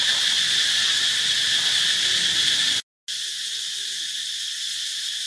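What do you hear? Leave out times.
Steady chorus of insects, an even high-pitched drone with no breaks in rhythm.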